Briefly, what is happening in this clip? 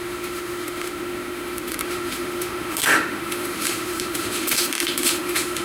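Scissors snipping through thin plastic film and the film crinkling as it is handled.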